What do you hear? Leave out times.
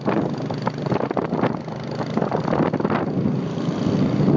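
A motorcycle engine runs steadily as it rides along.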